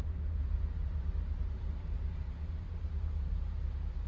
Kiel Canal Exit, Kiel, Deutschland - Kiel Canal Exit
Exit of the Kiel Canal in Kiel, a passing ship, wind, rustling leaves, small splashing waves, constant low frequency rumble from ship engines, a ship horn (@4:40), gulls, geese and some oystercatcher (@13:10) Binaural recording, Zoom F4 recorder, Soundman OKM II Klassik microphone with wind protection